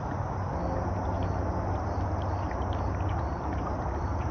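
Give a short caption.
Crickets chirping steadily over a low, steady rumble.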